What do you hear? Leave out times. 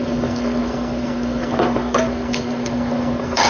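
Braised chicken, potatoes and carrots simmering in a covered wok: a steady bubbling under the glass lid.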